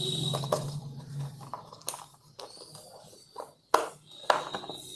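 Scattered sharp plastic clicks and light handling noise as in-ear earphones are pried out of a molded plastic packaging tray, the sharpest click about four seconds in.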